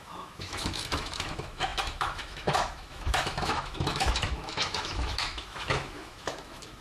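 A cat flap in a door clattering and knocking as a cat forces its way through and tumbles out, the flap banging back and forth. The knocks come in an irregular run and thin out near the end.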